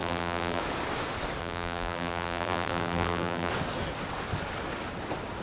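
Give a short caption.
Sea waves washing and surging against jetty rocks in a steady rush.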